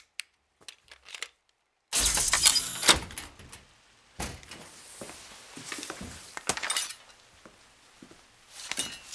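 Glass smashing: a sudden loud crash about two seconds in that trails off over a second or so. A few more sharp crashes and thumps follow later.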